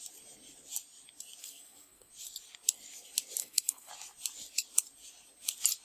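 Metal knitting needles clicking and tapping against each other in irregular light clicks as stitches are worked, with soft rubbing of yarn between them.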